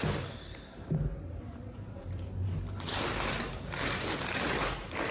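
Cloth rustling and crinkling as folded printed suit fabric is unfolded and handled by hand. There are a couple of light knocks in the first second or so, and the rustling grows louder and busier about three seconds in.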